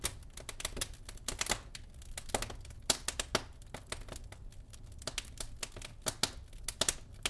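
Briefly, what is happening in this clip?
Douglas fir logs burning in a fireplace, crackling with irregular sharp pops and snaps.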